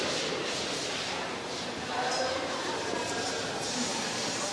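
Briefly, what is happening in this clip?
Indistinct chatter of people in a large indoor hall, over a steady noisy hiss, with no single voice standing out.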